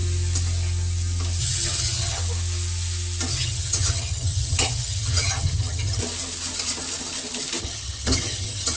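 Metal spatula stirring and tossing potato-and-green-pea curry in a karai while it sizzles as it fries, with several sharp scrapes of the spatula against the pan. A steady low hum underneath fades out past the middle.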